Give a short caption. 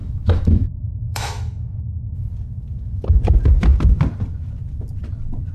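Footsteps thudding on stairs and floor: a few steps.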